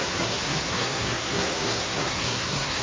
enscherange, rackesmillen, mill wheel
At the mill wheel. The sound as the stowed water floats into the mills wheel room and starts to move the wheel.
Enscherange, Rackesmillen, Mühlenrad
Am Mühlrad. Die Gräusche des gestauten Wassers wie es in die Mühle fliesst und das Mühlrad beginnt anzutreiben.